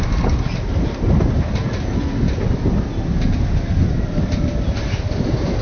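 Ride noise on board an open-sided electric road tram on the move: a steady low rumble of tyres on the road, with light rattles of the tram's body.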